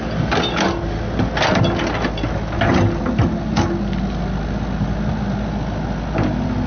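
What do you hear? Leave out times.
Caterpillar crawler excavator's diesel engine running steadily, with frequent sharp clanks and knocks from the machine's tracks and bucket as it works and moves.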